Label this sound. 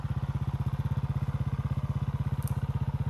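motorcycle engine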